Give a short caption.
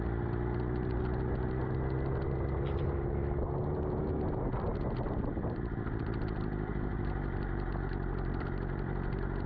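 Suzuki GSX-R600's inline-four engine running at low speed, its pitch easing down and picking up again a few times as the throttle is rolled off and on, over a steady hiss of wet road and wind.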